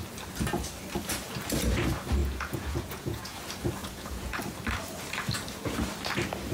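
Puppy eating from a stainless steel bowl: faint, irregular clicks and crunches of food against the metal, with a louder knock about one and a half seconds in.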